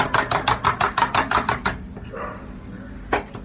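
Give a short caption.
Eggs beaten by hand in a stainless steel bowl.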